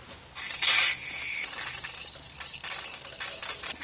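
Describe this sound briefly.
Aerosol can of brake cleaner spraying onto brake pads in several hissing bursts.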